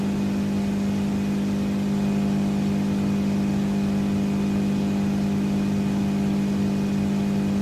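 Steady electrical hum with a strong low tone and a row of evenly spaced overtones, unchanging throughout, over a faint hiss.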